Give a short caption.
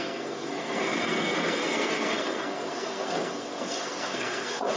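Elevator arrival chime.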